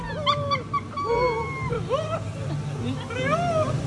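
Jungle animal calls from a rainforest ride's soundscape: a jumble of short yelping, whistling and chirping cries that slide up and down in pitch, over a steady low hum.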